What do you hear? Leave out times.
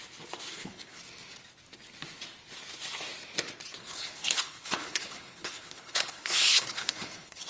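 Someone rummaging through supplies on a workshop shelf: irregular rustling and crinkling of handled paper or packaging, with scattered clicks and knocks.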